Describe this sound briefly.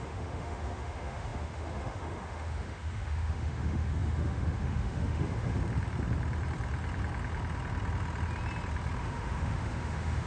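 Vintage farm tractor engines, among them a David Brown and a grey Ferguson, running slowly at low revs as the tractors drive past one after another. The low engine note is steady, swelling a little as each tractor comes close.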